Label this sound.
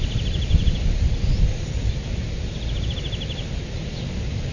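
wind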